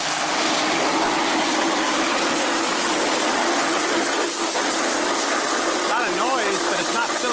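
Water jetting from the brass nozzle of an expandable Pocket Hose Top Brass into a plastic bucket, a steady rushing spray as the bucket fills with the faucet fully open.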